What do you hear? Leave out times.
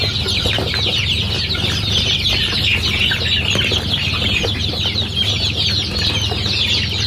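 A flock of young chickens peeping continuously: a dense, unbroken chorus of high chirps.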